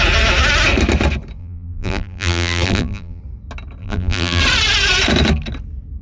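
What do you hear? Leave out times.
Short clicks of screws and parts being handled.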